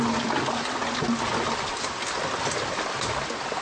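Shallow creek water splashing and sloshing, with scattered knocks and scrapes close by.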